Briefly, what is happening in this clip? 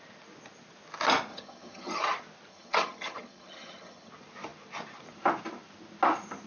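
Knife chopping on a wooden cutting board.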